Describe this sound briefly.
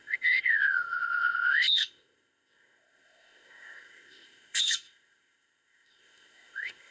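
Indian ringneck parakeet whistling clear sliding notes.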